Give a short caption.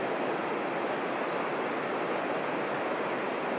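Shallow river rapids rushing steadily.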